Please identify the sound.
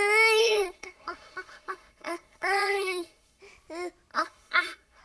Sound effects > Human sounds and actions
Child Talk V2 1 Year Old Liam Talking Happy + Unhappy Humdrum
Recording of 1 year old sad and happy version 2
cry, baby, child, infant, human